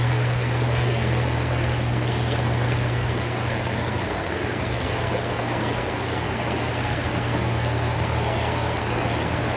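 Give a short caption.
A shallow, stony river flowing: a steady rush of water over rocks, over a steady low hum.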